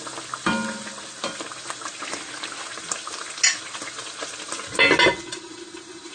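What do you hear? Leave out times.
A wooden spoon stirs thick tomato stew in an enamelled cast-iron casserole, with scattered scrapes and knocks.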